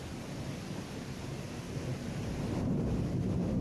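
Thunder rumbling low and long, swelling louder near the end, over steady rain.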